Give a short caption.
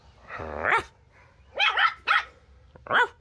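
Small terrier puppy barking.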